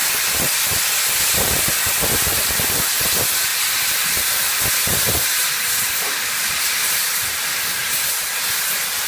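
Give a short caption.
NSWGR 36 class steam locomotive 3642 blowing off steam at its safety valves: a loud, steady hiss.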